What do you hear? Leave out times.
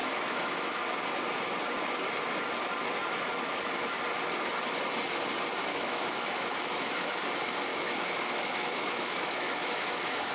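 Motor-driven gas-transfer impeller running steadily in a clear water tank, whipping micro-bubbles through the water: a constant mechanical hum with several steady tones over a churning hiss.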